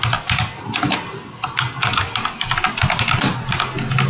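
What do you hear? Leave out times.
Typing on a computer keyboard: quick runs of keystrokes in bursts with short breaks.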